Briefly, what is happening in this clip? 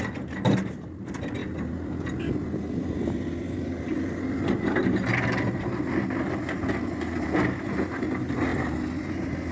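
Hyundai 140W excavator's diesel engine running steadily under load.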